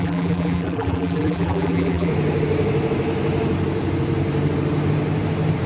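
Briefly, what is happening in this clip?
Diesel engine of an express coach running as it drives slowly across a bus terminal.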